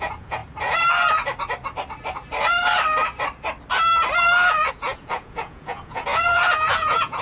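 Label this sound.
chicken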